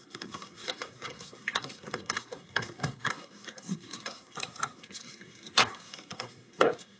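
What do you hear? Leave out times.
Hand screwdriver backing a screw out of a dishwasher's sheet-metal junction box, with irregular clicking and scraping of the driver and metal parts.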